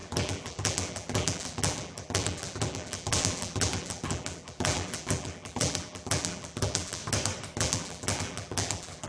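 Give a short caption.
Speed bag being punched with wrapped hands, the bag rebounding off its platform in a rapid, even rattle of impacts.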